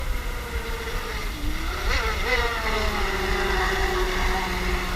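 Whine of an RC race boat's Neu 2230 brushless electric motor as the boat runs across the water; the pitch falls about one and a half seconds in, jumps back up, then holds fairly steady.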